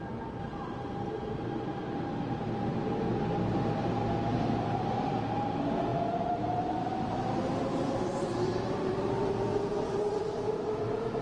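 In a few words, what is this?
electric train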